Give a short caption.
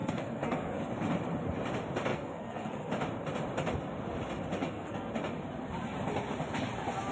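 Indian express train heard from an open coach window while running at speed over a river bridge: steady rumble of wheels on the track with repeated clacks over rail joints.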